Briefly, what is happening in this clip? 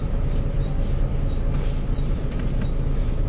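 Volvo B7TL double-decker bus's six-cylinder diesel engine running while under way, heard from the top deck with interior rattles.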